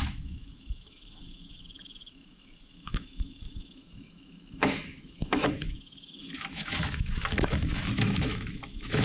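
Knocks and rustling bursts with a low rumble, loudest in the second half, over the steady high trill of an insect.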